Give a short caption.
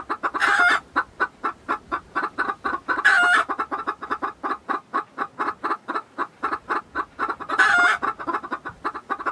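A run of different animal calls.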